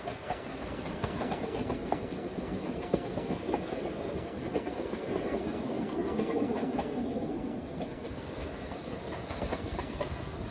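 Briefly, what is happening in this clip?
Heritage railway passenger coaches running along the line: a steady rumble of wheels on the track with an irregular clatter.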